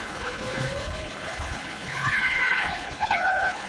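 A child's high-pitched cries, heard at a distance: a couple of short sliding calls in the second half, after a thin tone that rises slowly through the first second and a half.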